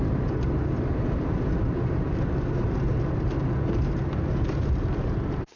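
Steady road noise of a car driving at highway speed, heard from inside the cabin: a low, even rumble of engine and tyres. It cuts off suddenly near the end.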